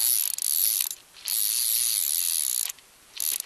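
Fly reel's click-and-pawl drag buzzing as line is stripped off it in three pulls of about a second each, with a short fourth pull near the end.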